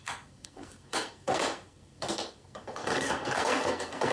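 Plastic makeup compacts and products clicking and clattering against each other while someone rummages through them. A few separate sharp clicks come first, then busier clattering and rustling for the last few seconds.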